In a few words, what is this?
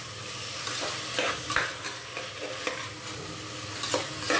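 stir-frying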